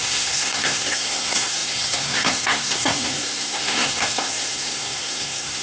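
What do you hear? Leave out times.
Chopped onion and green chillies frying in hot oil with cumin and mustard seeds in an aluminium kadhai: a steady sizzle.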